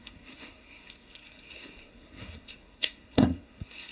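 Thin bow wire being snipped to length with a cutting tool: faint handling clicks and rustles, then a few short, sharp snips near the end, the loudest about three and a half seconds in.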